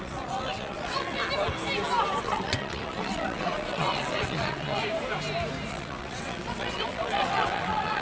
Santa Cruz Sport Field.
Zoom H4n.
Coimbra, Portugal, 11 January